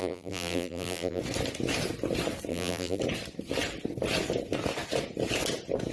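Hands tossing seasoned, cut potatoes in a plastic bowl: a busy, irregular patter of soft clicks and squelches.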